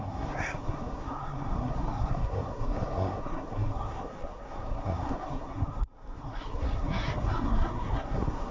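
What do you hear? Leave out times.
Motorcycle engine running and wind noise on the mic while riding at steady speed.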